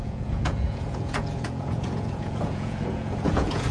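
Steady low drone of a boat's engine, with a few sharp clicks and knocks scattered through it.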